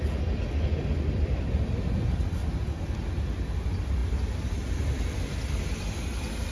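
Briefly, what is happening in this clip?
Chevrolet 454 big-block V8 in a motorhome idling with a steady low rumble through its newly fitted exhaust, sounding pretty quiet.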